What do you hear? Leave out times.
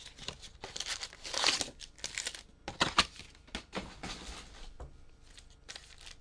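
Cardboard blaster box of baseball cards being opened and handled, with sharp clicks and rustles.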